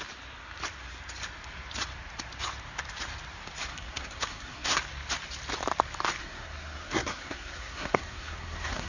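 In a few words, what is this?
footsteps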